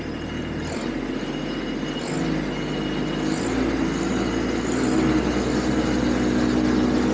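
Kubota LX2610 compact tractor's three-cylinder diesel engine running steadily, growing gradually louder.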